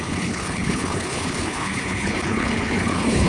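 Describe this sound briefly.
John Deere compact track loader running its diesel engine under load while its front-mounted brush hog shreds tall weeds.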